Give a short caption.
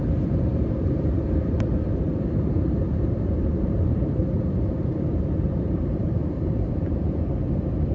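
Steady cabin rumble inside an Airbus A320-200 airliner during descent: engine and airflow noise heard from a window seat. It stays low and even throughout.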